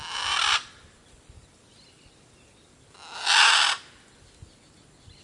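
Two harsh, raspy scarlet macaw squawks about three seconds apart. Each swells for about half a second and then cuts off suddenly.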